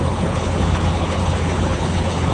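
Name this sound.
combine harvester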